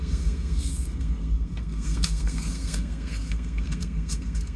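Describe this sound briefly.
A sheet of paper being folded and creased by hand, rustling with scattered crisp crackles, over a steady low hum.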